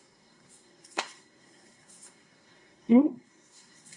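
Small scissors handled just after trimming a crochet thread end, giving one sharp click about a second in, with a few faint ticks around it.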